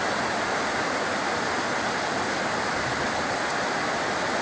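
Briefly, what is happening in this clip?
Heavy rain falling steadily in a storm, a dense, even hiss.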